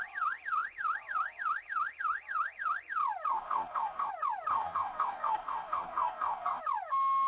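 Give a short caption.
Car alarm sounding, set off by a low-speed collision.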